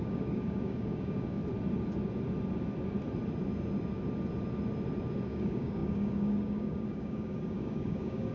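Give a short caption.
Steady drone of a small passenger plane's engines and airflow heard from inside the cabin in flight, with faint steady whines over it.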